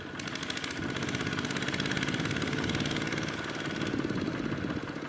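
Kubota RT155 two-wheel tractor's single-cylinder diesel engine running with a fast, even firing beat. It works harder and louder from about half a second in as the stuck tractor's wheels churn in deep mud.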